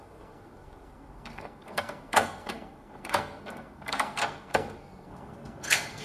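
Irregular knocks and clicks of a door being unlatched and opened, starting about one and a half seconds in.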